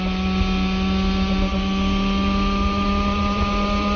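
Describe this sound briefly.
Yamaha two-stroke kart engine, the KT100 class engine, running at high revs.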